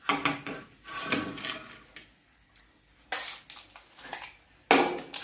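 Metal tongs clattering and scraping in a frying pan as fried nuggets and fries are lifted onto a glass plate. Later come separate knocks and rattles from a plastic ice cube tray being handled, the loudest a little over four seconds in.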